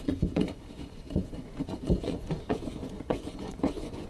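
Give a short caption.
A small screw being driven by hand with a screwdriver through a curtain rail into a single skin of van body metal: a run of irregular small metallic clicks and scrapes.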